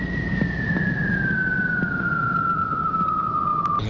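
A single whistling tone gliding slowly and steadily downward in pitch over a low rumble, cut off abruptly at the end.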